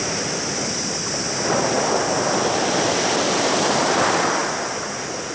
Cap-negret, Altea, Alicante, Espagne - Altea - Province d'Alicante - Espagne - Plage de Cap Negret
Altea - Province d'Alicante - Espagne
Plage de Cap Negret
Ambiance - cigales et vagues sur les galets... quelques voix
ZOOM F3 + AKG 451B
Alacant / Alicante, Comunitat Valenciana, España